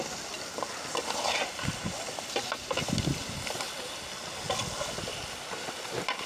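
Perforated metal skimmer stirring crab pieces in a large metal pot, scraping and clinking irregularly against the pot and the shells, over a steady frying sizzle.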